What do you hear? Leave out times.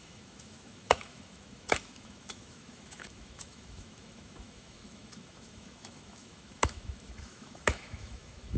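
Firewood being chopped with a hatchet or axe.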